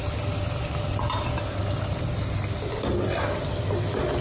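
Boiled potato cubes frying in hot oil in a pan, a steady sizzle, with a few light clicks as a slotted metal spoon lifts the pieces out.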